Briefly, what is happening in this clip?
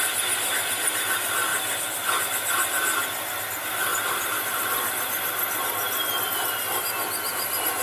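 Metal lathe parting off a spinning brass bar with a 2 mm carbide parting insert: a steady high-pitched cutting whine over the spindle noise.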